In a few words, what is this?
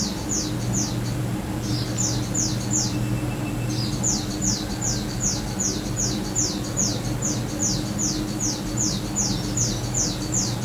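animal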